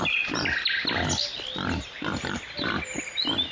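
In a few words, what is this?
toy water pump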